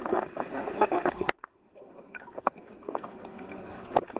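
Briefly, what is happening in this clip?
Water sloshing and gurgling around a camera held at or just under the sea surface, with a scattering of sharp crackles and clicks.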